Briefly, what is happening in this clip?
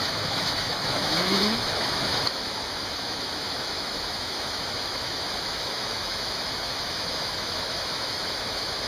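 Rushing water of a mountain stream and small waterfall, a steady even hiss.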